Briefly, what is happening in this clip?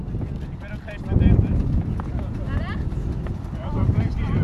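Whirring of a wind-powered car's ducted turbine rotor and drivetrain as it is pushed off and gets rolling, with a faint gliding whine.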